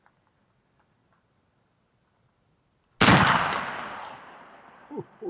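A single shot from a Pedersoli 1874 Sharps replica rifle in .45-70 loaded with black powder, about three seconds in. Its loud report dies away over about two seconds.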